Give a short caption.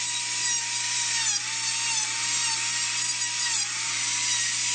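Electric die grinder running at high speed and carving wood, a steady high whine whose pitch dips each time the bit bites into the wood.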